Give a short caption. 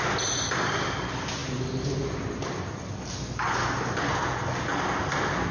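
Table tennis ball struck back and forth between rubber paddles and bouncing on the table in a rally, sharp pings that ring out briefly in the hall.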